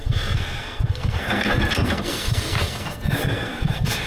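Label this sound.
ratchet mechanism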